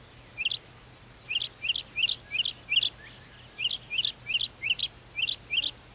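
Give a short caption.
Northern mockingbird singing.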